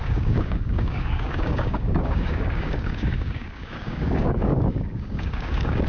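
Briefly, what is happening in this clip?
Wind buffeting the microphone of a mountain bike descending a trail.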